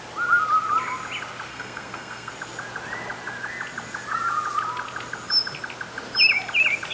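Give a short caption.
Outdoor ambience of birds chirping and calling: many short chirps and falling notes over a continuous fast trill, with a faint low hum underneath.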